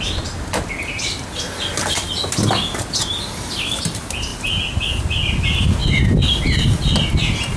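Sharp plastic and metal clicks, with some low bumping, from a car's interior door handle and its retaining clip being worked onto the lock rod. Birds chirp in the background, in a quick run of chirps over the last couple of seconds.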